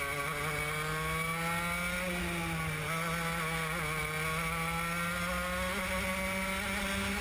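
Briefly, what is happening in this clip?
Racing kart engine heard onboard at full throttle, its pitch climbing along the straights and dropping as it slows for corners.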